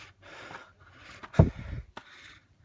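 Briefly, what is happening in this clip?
Heavy, quick breathing of a hiker winded from climbing, a rapid run of breaths in and out, with light footfalls on wooden trail steps. Two low thumps.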